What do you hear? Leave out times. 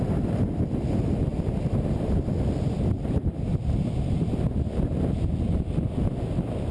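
Strong wind buffeting a helmet-mounted camera's microphone at downhill skateboarding speed: a loud, steady low rush.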